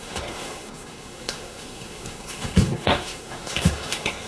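Scattered light clicks and taps of gloved hands and tools handling a tablet while its screen is being prised up, the loudest a pair of sharp clicks about three seconds in.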